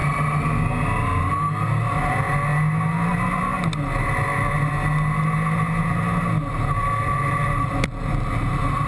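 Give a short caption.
Triumph Tiger 955i three-cylinder motorcycle engine under way, heard from onboard.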